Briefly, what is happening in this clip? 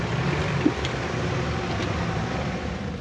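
Off-road vehicle engines working on a rocky climb.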